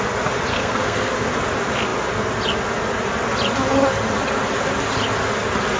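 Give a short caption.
Honeybees buzzing in a steady, continuous hum around an opened hive as its brood frames are lifted out.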